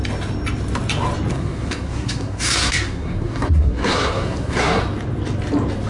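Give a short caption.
A metal spoon scraping and clinking against a metal serving pan as rice is scooped up and eaten, with scattered short mouth and chewing sounds.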